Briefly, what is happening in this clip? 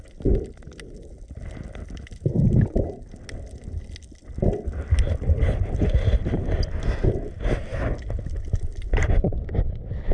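Water sloshing and gurgling without a break, with scattered sharp knocks.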